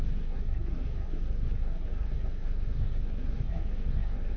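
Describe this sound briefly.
A car's engine running, heard from inside the cabin as a low, steady rumble.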